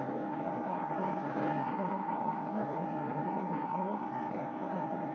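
Steady drone of sawdust briquette-making machines (screw-press extruders) running, with a constant whine over a dense hum. A brief rise in hiss comes about one and a half seconds in.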